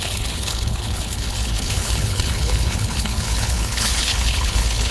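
Sauced chicken legs sizzling on the grate of a charcoal drum smoker: a steady fine crackle, with a low rumble underneath.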